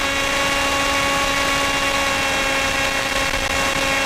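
Electric motor and propeller of a Sky Shadow S800 flying wing, heard from the onboard camera: a steady whine at constant pitch, showing a steady throttle in cruise, over rushing airflow noise.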